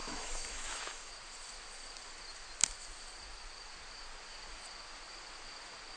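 Steady high-pitched insect trill, with faint rustling of plants as wild chives are picked by hand and one sharp click about two and a half seconds in.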